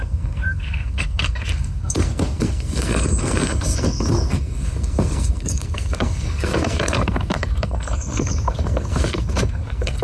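Irregular crunching and rustling in dry fallen leaves as a German shepherd walks over and noses into a foil food pouch, mixed with the crinkle of the pouch and a plastic water bottle being handled.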